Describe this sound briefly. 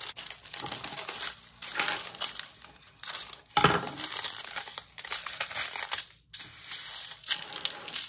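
Plastic bags of round resin diamond-painting drills crinkling and rustling as they are handled, with the loose drills inside clicking and shifting.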